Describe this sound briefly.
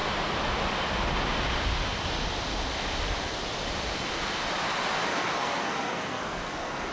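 Steady rushing noise of wind on the microphone mixed with the whitewater river below.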